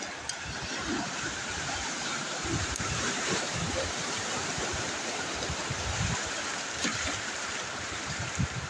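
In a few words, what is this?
surf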